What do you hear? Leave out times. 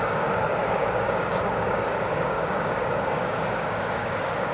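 Boeing 737-800's CFM56-7B turbofan engines running at low taxi thrust as the airliner turns and lines up for takeoff.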